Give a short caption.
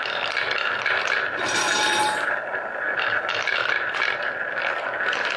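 Many wooden balls rolling round and round a wooden funnel bowl: a steady rolling rumble with frequent small clicks as they knock into each other and drop through the centre hole.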